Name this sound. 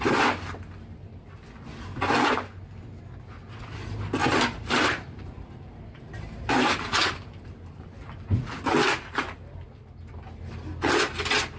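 shovel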